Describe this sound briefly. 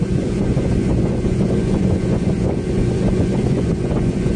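Speedboat engine running steadily at cruising speed, a constant droning hum, with wind rushing past the microphone.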